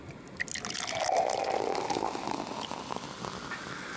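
Sparkling wine poured from a bottle into a glass flute: a few drips at first, then a burst of splashing about a second in that fades into the hiss of fizzing foam.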